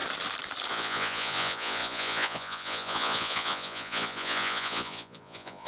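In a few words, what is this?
plastic film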